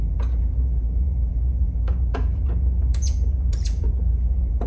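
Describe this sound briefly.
Hand screwdriver tightening small screws into a plastic (PETG) emblem from behind a plastic body panel: a run of small irregular clicks and ticks.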